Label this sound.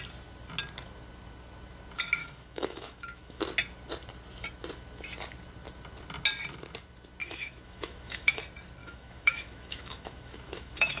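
cutlery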